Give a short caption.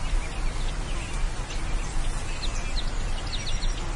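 Countryside outdoor ambience: scattered short bird chirps over a steady low wind rumble.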